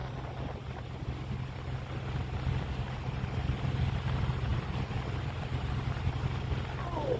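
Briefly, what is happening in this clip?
Motorboat engine running steadily as a low hum under wind and water noise while the boat cruises.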